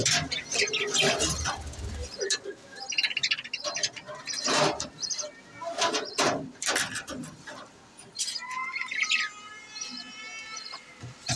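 A flock of budgerigars chattering: a run of short, sharp chirps and squawks. About two-thirds of the way in comes one longer warbling call that holds its pitch for a couple of seconds.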